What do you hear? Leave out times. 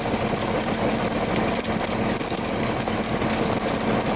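Cessna 172RG's four-cylinder Lycoming engine and propeller running steadily at low taxi power, heard from inside the cockpit.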